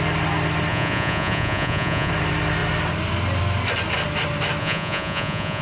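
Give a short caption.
Tow truck engine running steadily while it powers the winch pulling a stuck box truck, its pitch dipping and rising a few times.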